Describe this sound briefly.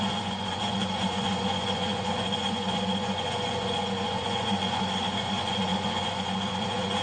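Steady machine hum from a metal lathe whose spindle is stopped while its coolant pump keeps running; several fixed tones hold without change.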